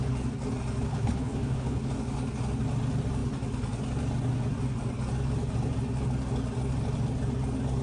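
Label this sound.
car engine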